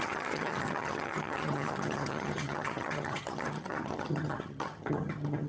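Audience applauding for about five seconds, with voices mixed in, then fading; a low thump near the end.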